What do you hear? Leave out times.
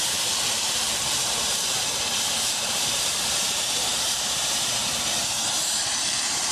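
Helicopter running on the ground with its rotor turning: a loud, steady turbine whine mixed with rotor and engine noise.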